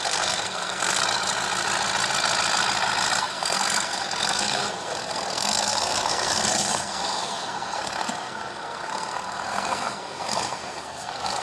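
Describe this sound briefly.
Off-road trial truck's diesel engine working hard through a competition section, its revs rising and falling, with a noisy hiss mixed in.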